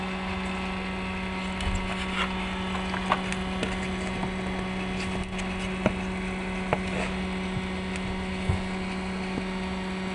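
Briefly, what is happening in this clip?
Steady electrical hum, with a few faint clicks and taps over it.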